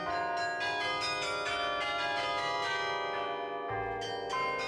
Carillon de l'abbatiale de St-Amand-les-Eaux - Abbatiale de St-Amand-les-Eaux
Abbatiale de St-Amand-les-Eaux
Maître carillonneur : Charles Dairay